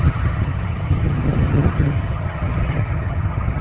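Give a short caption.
BAe 146-200 jet's four Lycoming ALF502 turbofan engines at takeoff power as the airliner rolls past and climbs away.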